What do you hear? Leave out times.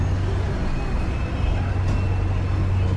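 Passenger train running on rails, heard from inside the coach.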